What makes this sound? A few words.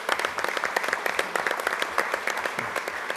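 applause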